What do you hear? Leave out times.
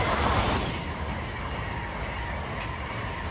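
Amtrak Acela high-speed train passing the platform at speed without stopping.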